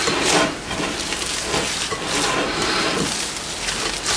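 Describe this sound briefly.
Hands kneading and squeezing a soft mashed-potato mixture in a glass bowl.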